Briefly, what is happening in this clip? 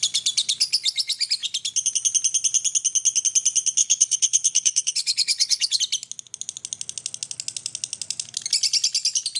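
Lovebird singing its 'ngekek': a long, rapid, high-pitched chattering trill that runs on almost without a break.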